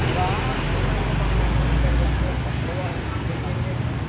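A motor vehicle's engine rumble that builds and fades in the middle, under the faint chatter of people talking.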